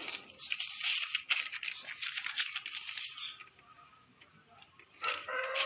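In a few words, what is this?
rooster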